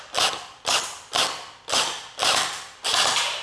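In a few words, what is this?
gel blaster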